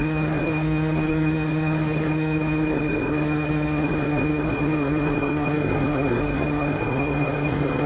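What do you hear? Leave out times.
Motor and propeller of an FPV Raptor model plane, heard from its onboard camera in flight: a steady drone with a thin high whine that sinks slightly in pitch over the stretch, over a rush of wind noise.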